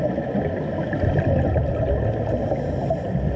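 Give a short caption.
Underwater rumbling and gurgling of rising air bubbles, muffled as heard by a submerged camera.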